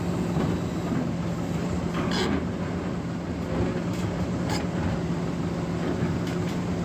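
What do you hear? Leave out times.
Diesel engines of a Tata Hitachi Zaxis 220 LC excavator and a farm tractor running steadily.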